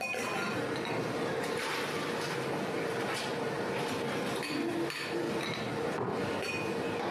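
A metal ladle knocking and clinking against the rim of a large soup pot and porcelain bowls as broth is ladled out, in irregular sharp strikes over a steady rushing background.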